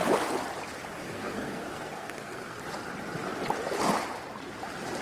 Partida la Olla, Altea, Alicante, Espagne - Altea - Province d'Alicante - Espagne Plage de Olla
Altea - Province d'Alicante - Espagne
Plage de Olla
Ambiance - vagues sur les galets
ZOOM F3 + AKG C451B